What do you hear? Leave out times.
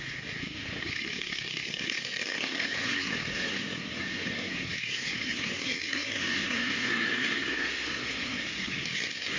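Motocross bike engine heard on board at racing speed, revving up and down again and again as the rider accelerates and shifts through the corners, over a steady rush of wind noise.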